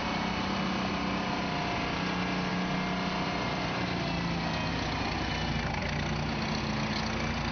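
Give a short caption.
1970 Brockway 359 truck tractor's diesel engine running steadily, driving the hoist that raises a 1962 Lufkin end-dump body.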